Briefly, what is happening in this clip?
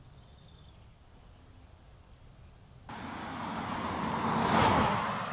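A BMW 730d (E65) with a straight-six turbo diesel passing close by at speed.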